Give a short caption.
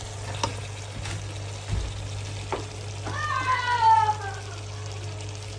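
Raw chicken pieces sizzling steadily in hot oil and masala in a wok, with a few light clicks of the spoon against the pan.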